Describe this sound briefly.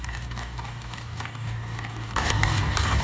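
Chopsticks stirring a thick egg yolk, sugar and cornstarch mixture in a ceramic bowl, clicking and tapping against the bowl in a quick, irregular rhythm.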